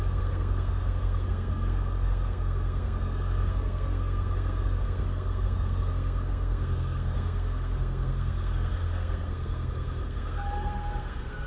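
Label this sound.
light aircraft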